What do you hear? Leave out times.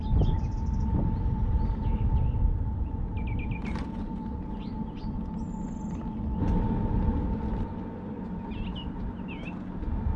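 Electric scooter motor whining at a steady pitch while riding, with wind rumbling on the microphone and birds chirping throughout.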